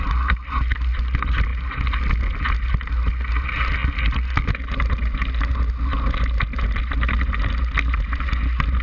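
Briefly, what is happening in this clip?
Mountain bike rattling and knocking over a rocky trail on a fast descent, with wind buffeting the handlebar-mounted camera's microphone as a deep, constant rumble.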